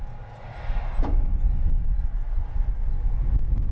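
Wind buffeting the microphone outdoors: a loud, uneven low rumble that picks up just under a second in, with a single short click about a second in.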